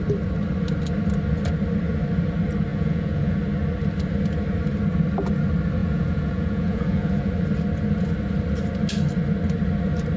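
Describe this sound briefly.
Steady hum of a laminar flow hood's blower fan, with a few light plastic clicks from small tissue-culture containers being handled.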